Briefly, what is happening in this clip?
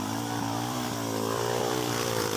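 Kawasaki KLX dirt bike's single-cylinder four-stroke engine running at low, slightly wavering revs.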